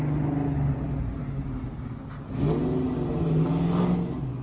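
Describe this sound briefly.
A car engine running loud with a steady low drone.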